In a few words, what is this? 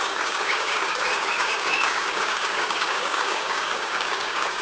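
applause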